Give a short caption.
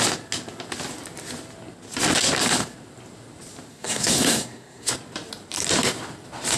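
Packaging handled during an unboxing: a cardboard box opened and a paper instruction leaflet unfolded and turned, making irregular rustles, crinkles and clicks.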